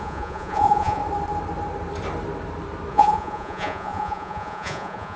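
Footsteps going down a steel stairway: about five metallic clanks, each with a short ringing tone, the loudest at the start and about three seconds in, over a low rumble.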